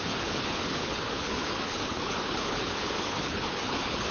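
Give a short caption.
Iguaçu Falls' huge cascades pouring into the gorge: a loud, steady roar of falling water that does not change.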